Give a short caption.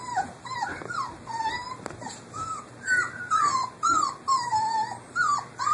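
Three-week-old Doberman puppies whimpering.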